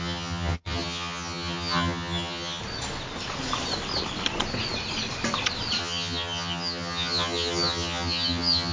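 Young chickens peeping: a rapid run of short, high chirps that each fall in pitch, growing busier from about three and a half seconds in.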